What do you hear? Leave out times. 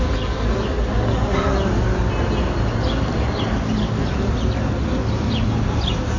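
Honey bees humming steadily on a frame of comb lifted out of the hive.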